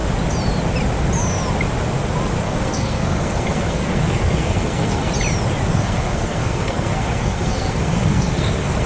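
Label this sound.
nestling birds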